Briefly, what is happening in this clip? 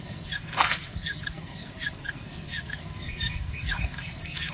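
Hands and bare feet sloshing and splashing in shallow muddy water while groping for fish, in scattered irregular splashes.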